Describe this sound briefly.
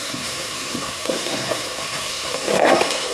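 Chopped onions frying gently in olive oil and smen in a pot, a soft steady sizzle, stirred with a wooden spoon.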